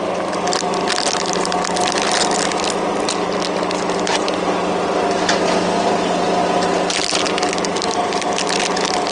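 Crinkling and crackling of a plastic snack packet being handled, in scattered crackles with a dense burst about seven seconds in, over the steady hum of the boat's engine running.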